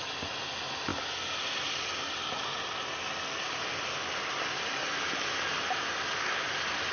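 Curry-marinated beef sizzling as it is spooned into a hot pan of oil with fried shallots, garlic and whole spices. The sizzle starts suddenly and then runs steadily, with a few faint clicks.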